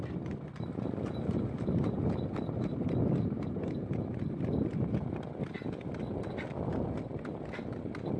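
Horse's hooves clip-clopping on a paved road in a quick, even rhythm as it is ridden at a high-stepping gait, over a steady low rushing noise.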